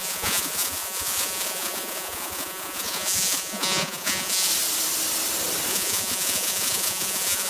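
Steady hissing noise of packaging machinery running in a workshop. A few short sharp bursts come just after the start, and a cluster of louder bursts comes about halfway through.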